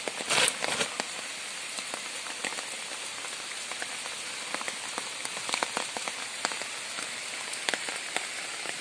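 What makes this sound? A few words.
rain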